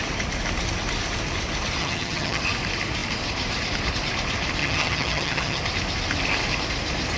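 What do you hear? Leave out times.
Steady outdoor background noise with a low rumble, unchanging throughout, with a few faint short higher sounds now and then.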